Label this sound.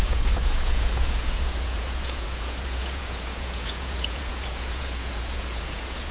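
cricket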